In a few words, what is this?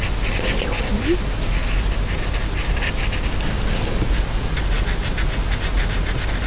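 felt-tip pen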